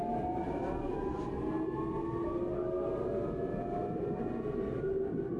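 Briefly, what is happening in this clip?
GEC Alsthom GTO-VVVF traction inverter of a Seoul Metro 8000 series train as it accelerates.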